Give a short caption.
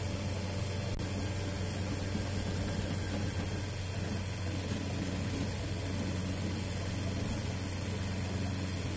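Open-frame 3D printer running a print: a steady hum and fan whir with stepper-motor tones shifting as the print head moves.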